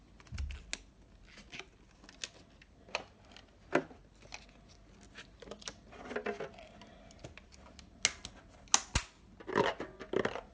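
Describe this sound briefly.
Rubber balloon being stretched and fitted over the rim of a tin can: scattered sharp snaps and clicks of the rubber and metal with a few short squeaks.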